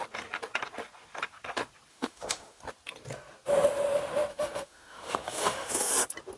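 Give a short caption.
Slurping instant ramen noodles into the mouth.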